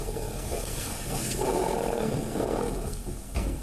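Asiatic lions giving low, muffled roaring calls that swell in the middle and ease off near the end.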